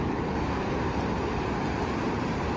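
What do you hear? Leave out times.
Ocean surf breaking and washing up a sandy beach.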